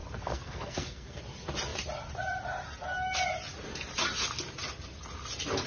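Scattered metal clanks and knocks as a bicycle frame and wheel are pulled out of a pile of scrap metal. A rooster crows in two parts, starting about one and a half seconds in.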